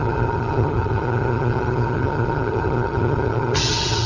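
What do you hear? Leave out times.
Toilet on a Long Island Rail Road M7 railcar being flushed.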